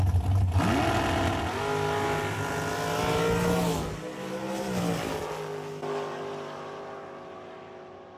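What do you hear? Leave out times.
Drag race cars holding a heavy low rumble at the line.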